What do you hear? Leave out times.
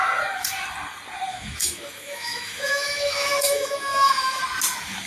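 Close-up eating sounds.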